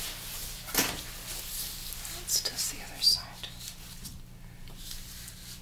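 Gloved hands and fabric rustling and shifting as a knee is flexed and rotated on an exam couch, with a few short knocks, the sharpest about half a second in, and a brief squeak midway, over a steady low hum.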